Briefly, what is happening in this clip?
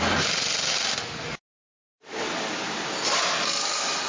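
Rubbing and scraping handling noise of metal parts as a carburettor and intake pipe are fitted by hand to a small motorcycle engine.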